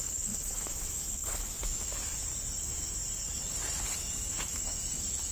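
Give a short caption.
Steady, high-pitched insect chorus, a continuous unbroken shrill drone, with a few faint ticks and rustles on dry ground.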